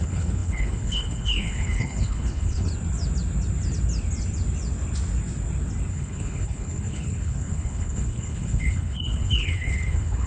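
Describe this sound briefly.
Evening outdoor ambience: a low steady rumble of distant background noise under a constant high-pitched insect drone.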